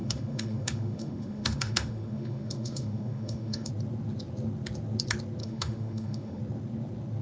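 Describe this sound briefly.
Typing on a computer keyboard: irregular keystrokes in short runs with pauses between them, over a steady low hum.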